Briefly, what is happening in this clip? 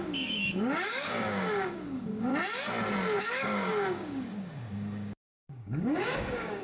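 Lexus LFA's 4.8-litre V10 free-revved at a standstill.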